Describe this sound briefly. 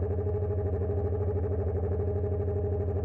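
Honda Hornet motorcycle idling steadily through a straight-through exhaust, a 3-inch pipe with no muffler.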